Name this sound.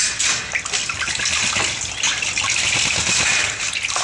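bird bathing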